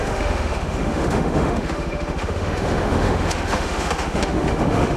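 Bajaj Pulsar 220F's single-cylinder engine running at low revs as the motorcycle rolls slowly over a bamboo-slat footbridge, with the loose bamboo clattering under the tyres. The bridge is weak enough that the rear tyre nearly breaks through the slats.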